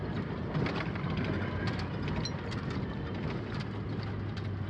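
Dodge Ramcharger's engine and drivetrain running steadily at low speed off-road in low-range lock, heard from inside the cab, with the old-school transfer case audible. Scattered sharp cracks and ticks run over it, from the tyres crunching over the rough trail.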